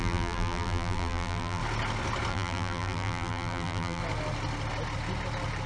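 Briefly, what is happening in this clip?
Unimog 417's diesel engine pulling at low speed as the truck crawls over rough ground.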